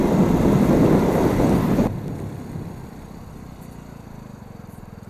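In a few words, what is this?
motor scooter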